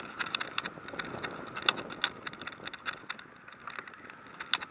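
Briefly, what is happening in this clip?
Air rushing past a hang glider's wing-mounted camera in flight, with a rapid clatter of sharp clicks as the camera and glider frame rattle. The rushing and clicks thin out as the glider slows close to the ground.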